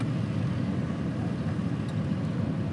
Recordist: Saso Puckovski
Description: Recorded on a clear day. Harbour sounds, people talking and industrial noises. Recorded with ZOOM H2N Handy Recorder.